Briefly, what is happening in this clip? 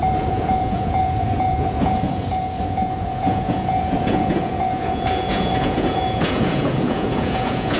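Japanese level crossing alarm bell ringing steadily in a fast pulsing tone while a JR Kyushu 817 series electric train passes close by, its wheels clattering over the rail joints.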